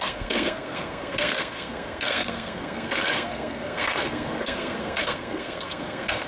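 A metal hand tool scraping and knocking against earth or stone in repeated strokes, about one a second, with a few sharp clinks between them, as work is done at a grave.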